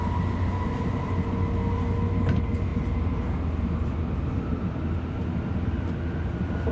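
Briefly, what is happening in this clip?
Tokaido Shinkansen bullet train heard from inside the passenger car as it pulls away and gathers speed. The traction motors' whine rises slowly in pitch over a steady low rumble.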